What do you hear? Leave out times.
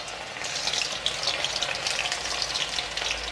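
Batter-coated cauliflower florets deep-frying in hot oil in a steel kadai.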